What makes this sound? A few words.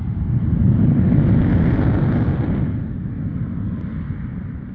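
jet aircraft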